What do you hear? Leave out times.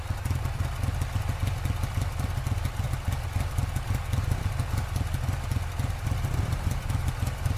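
Ural sidecar motorcycle's flat-twin engine.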